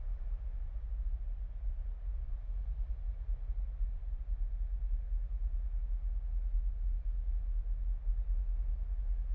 Cadzand, Nederlands - Container ships
Complicate sound. While I was sleeping here at night, I wished to record the deaf sound of the uninterrupted ballet of container ships. In aim to smother the sea sound and to maximize the sound of the boats, I put the recorder inside the sleeping bag and put volume level to high. Result is a strange sound, probably not exactly the truth, but notwithstanding representative.